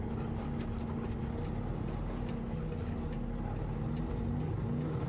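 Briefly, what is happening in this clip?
Semi truck's diesel engine running steadily under road noise, heard from inside the cab.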